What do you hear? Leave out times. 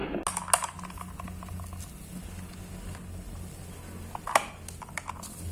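A few light clicks and taps as the marbles in a plastic toy dump truck's bed shift and knock while a gloved hand handles the truck, over a steady low hum. A brief clatter of marbles comes in the first moment.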